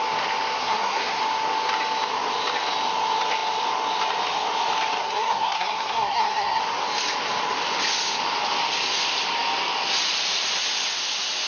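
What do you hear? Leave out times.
NJP-400 automatic capsule filling machine running in production: a steady hiss with a constant high whine over it.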